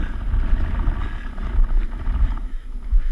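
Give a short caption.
Wind and handling rumble on a body-worn action camera as its wearer runs and crawls over dirt.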